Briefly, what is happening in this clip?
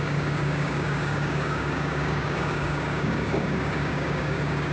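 Wheel loader's diesel engine running steadily, a constant low hum under a continuous hiss, with a few brief higher-pitched scrapes or whines.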